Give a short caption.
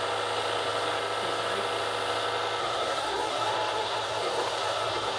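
Hydraulic button-rifling machine running with a steady, unchanging hum and low drone as it draws the rifling button through a rifle barrel's bore to engrave the rifling.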